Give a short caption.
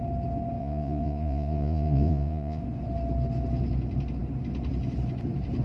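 Steady low rumble of an ICE high-speed train running, heard inside the passenger carriage.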